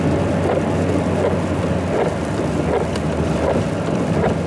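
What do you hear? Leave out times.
Inside a car driving in the rain.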